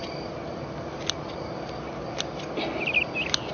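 Scissors snipping dandelion leaves, a soft click about once a second, over faint steady insect trilling, with a bird chirping briefly near the end.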